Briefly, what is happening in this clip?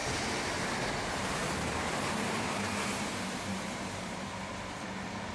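A train passing through the station, its wheels running on the rails.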